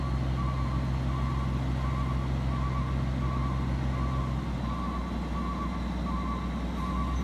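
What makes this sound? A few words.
garbage truck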